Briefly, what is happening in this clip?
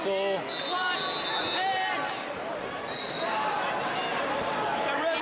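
Arena crowd and coaches yelling and cheering through a high school wrestling bout, many voices overlapping, with a few short high squeaks mixed in.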